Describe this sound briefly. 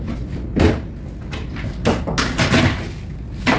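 Sharp plastic knocks and clicks as a Fronius Eco solar inverter's housing and cable connectors are handled.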